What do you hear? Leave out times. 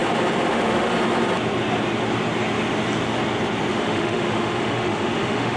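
Steady mechanical hum and noise from a docked warship's machinery.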